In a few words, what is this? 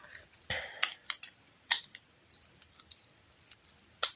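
plastic bricks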